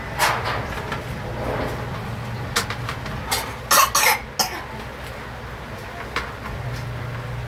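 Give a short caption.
Scattered sharp clinks and knocks.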